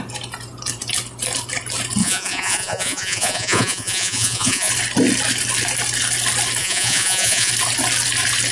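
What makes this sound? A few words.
simmering sauce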